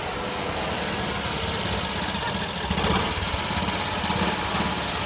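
BMW Isetta bubble car's single-cylinder engine idling with a rapid, even beat, briefly louder about halfway through.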